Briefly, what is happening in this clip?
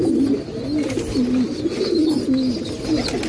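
A flock of domestic fancy pigeons cooing continuously, many overlapping coos forming a steady, wavering murmur.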